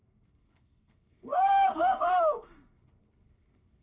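A very high-pitched voice lets out a loud shriek of three quick cries, starting about one and a half seconds in and lasting about a second.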